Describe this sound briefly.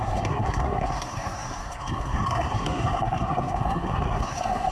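Underwater sound of scuba breathing.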